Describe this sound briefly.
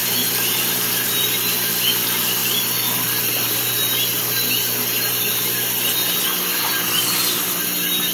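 Aquarium sump being run by its new pump: water pouring and bubbling through the glass chambers over a steady electrical hum.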